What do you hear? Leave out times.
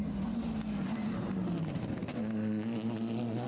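Rally cars driven flat out through tight corners, one after another: engines revving high and dropping sharply through gear changes, with tyre squeal.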